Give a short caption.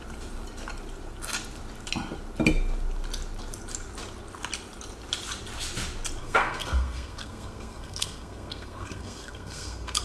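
Close-up chewing and biting into fried chicken wings, quiet.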